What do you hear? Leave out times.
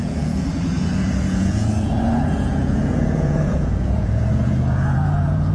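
Lifted pickup trucks driving past one after another, their engines rising and falling in pitch as each goes by.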